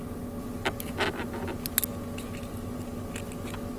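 A few light clicks and small handling noises as the white dock-connector plug of an iPod connection kit is fitted into an iPod nano, over a steady low hum.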